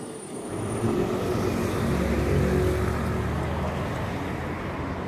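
A medium flatbed truck driving past close by. Its engine rumble builds over the first second or so, is loudest two to three seconds in, then slowly eases off into steady road traffic noise.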